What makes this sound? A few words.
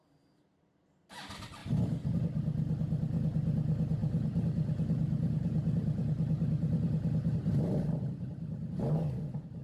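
motorcycle engine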